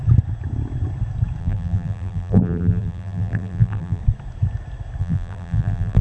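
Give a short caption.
Muffled underwater rumble and sloshing of water against a submerged camera, coming in irregular low surges as it moves through shallow water.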